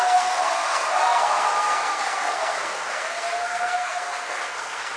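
Theatre audience applauding and cheering at the end of a performance, the applause slowly dying down.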